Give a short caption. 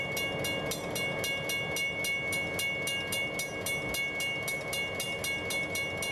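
Level crossing bell ringing rapidly and steadily over the low running of a diesel locomotive standing at the crossing.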